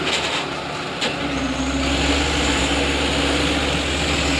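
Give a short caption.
Truck engine running steadily with a low drone, the heavy vehicles working a steep muddy climb.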